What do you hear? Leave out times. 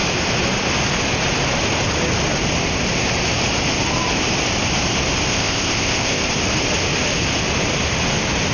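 Fast-flowing mountain river rushing through whitewater rapids: a steady, even rush of water with no break.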